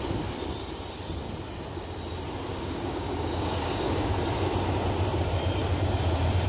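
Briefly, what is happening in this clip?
Fast-running loaded ore train: the wagons rumble and clatter over the rails.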